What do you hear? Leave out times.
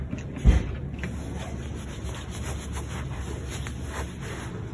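Handling noise on the phone's microphone: rubbing and rustling against the phone.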